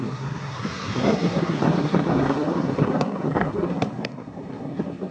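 Fireworks bursting overhead: a dense rush of crackling from about a second in, with several sharp bangs between about three and four and a half seconds in.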